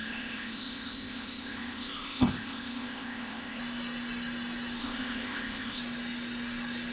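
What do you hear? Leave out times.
Hot air rework station blowing steadily on a circuit board to desolder a connector: an even rush of air over a constant low hum.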